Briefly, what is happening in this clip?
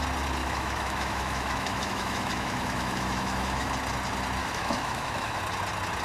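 Heavy diesel truck engine running steadily.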